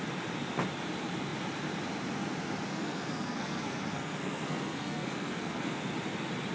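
Steady rushing noise inside an Airbus A321 flight deck in flight: airflow and air-conditioning hiss at an even level. About half a second in there is a single sharp click.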